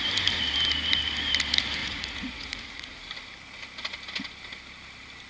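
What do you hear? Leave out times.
Rain and wind crackling on the microphone of a camera mounted on a motorcycle, with a faint low engine hum underneath.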